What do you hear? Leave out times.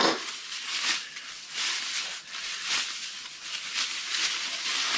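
Bubble wrap crinkling and rustling as it is unwrapped by hand.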